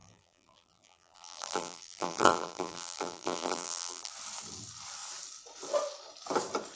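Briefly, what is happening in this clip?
Silicone spatula stirring and mashing boiled potatoes into peas in a nonstick kadhai.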